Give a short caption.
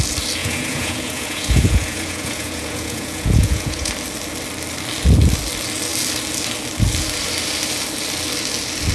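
Kuzhi paniyaram batter sizzling quietly in oil in the cavities of a paniyaram pan.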